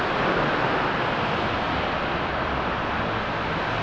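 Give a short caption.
Boeing 737-800's twin CFM56 turbofan engines at takeoff thrust: a loud, steady jet noise through the takeoff roll and liftoff. It fades slowly as the airliner climbs away.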